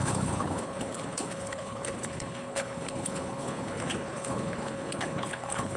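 Caterham Seven's engine idling, then switched off about half a second in. After it stops, a steady thin whine carries on, with scattered sharp clicks.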